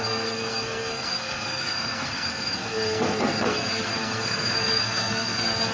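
Chicken cooking in a nonstick frying pan over a gas flame, under a steady rushing hum with a whine that comes and goes. About halfway through, a spatula scrapes and taps against the pan three times in quick succession.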